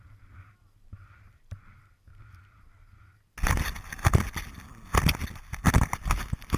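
Loud scraping, rubbing and knocking of fabric and backpack straps against a helmet-mounted camera starts suddenly about three and a half seconds in. Before that there is only a faint on-and-off whirring from the Smith turbofan.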